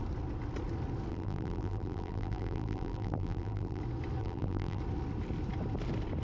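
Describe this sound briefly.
Wind noise rushing over a cyclist's camera microphone during a fast road descent: a loud, steady low rumble.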